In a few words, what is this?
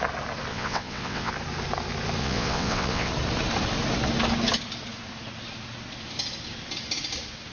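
SUV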